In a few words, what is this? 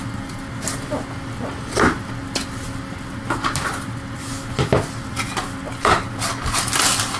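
foil wrapper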